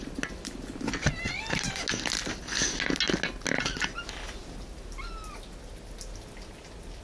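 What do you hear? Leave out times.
Kittens meowing while feeding.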